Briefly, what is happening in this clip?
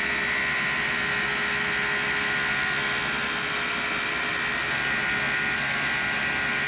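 1940s Cincinnati tool and cutter grinder running a 6-inch diamond parting wheel at about 4500 rpm, cutting through thick carbide: a steady whine with a hiss of grinding over it, unchanging throughout.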